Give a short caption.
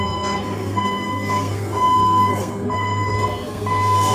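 Hyundai 16BRJ-9 electric reach truck's travel warning beeper sounding as the truck drives.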